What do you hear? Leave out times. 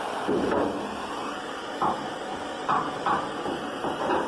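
Handheld butane blowtorch flame hissing steadily while a wooden paddle knocks against the softened body lead on the steel panel as the lead is worked into the repair. A few scattered knocks come first.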